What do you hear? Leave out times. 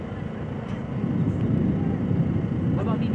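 Open-air ambience at a soccer field.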